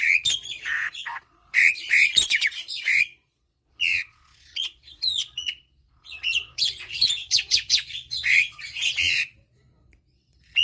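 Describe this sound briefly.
Asian pied starling singing at close range.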